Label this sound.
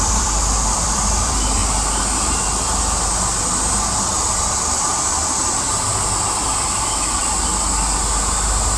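aircraft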